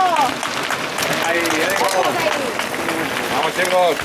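Shouted calls of encouragement, several drawn-out cries rising and falling in pitch, mixed with scattered sharp claps or clicks as mountain bikers ride past on gravel.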